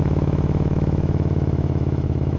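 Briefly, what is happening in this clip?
Suzuki TL1000S 90-degree V-twin running through a Striker carbon aftermarket exhaust at a steady cruise.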